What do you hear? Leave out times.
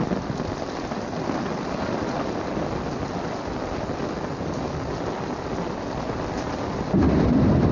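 Heavy thunderstorm rain pouring steadily onto an umbrella and the flooded street.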